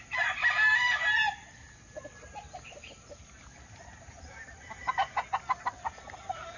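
Caged gamecock roosters: one crows loudly, about a second long, starting just under half a second in. Later a run of quick clucking calls follows.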